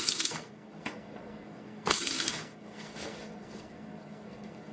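MIG welder arc crackling in two short bursts, about half a second each and two seconds apart, as it lays weld on a chair's metal tube frame joint. The weld goes in short bursts with pauses so the heated metal does not overheat. A steady low hum runs underneath.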